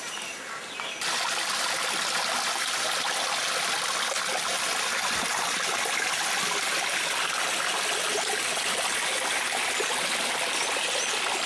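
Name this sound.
water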